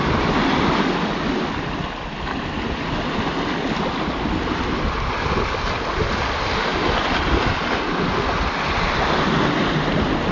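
Sea waves washing against a rocky shore, with wind buffeting the microphone: an even, unbroken wash of noise.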